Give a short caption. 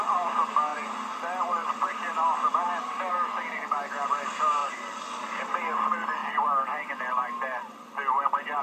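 Voices from a television race broadcast, heard thin and muffled through the TV's speaker, with radio-style chatter of the kind played from a team's two-way radio after a win.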